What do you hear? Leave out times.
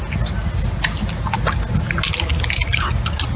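A dog crunching dry kibble: irregular sharp crunches and clicks.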